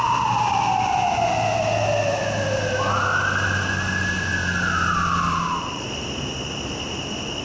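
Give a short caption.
A siren wailing in a repeating cycle.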